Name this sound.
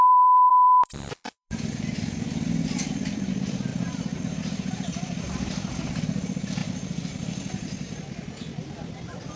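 beep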